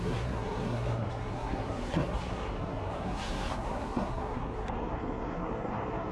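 Steady low rumble of road traffic, with two faint clicks about two and four seconds in.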